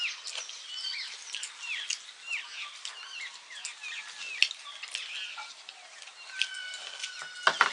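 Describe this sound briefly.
Eating sounds: many quick wet clicks and smacks of fingers squishing rice and curry on steel plates, and of lips and chewing. Small birds chirp through it.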